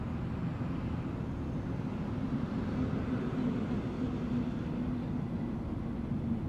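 Steady low rumble of distant motor traffic, with one engine drone swelling and fading over a few seconds in the middle.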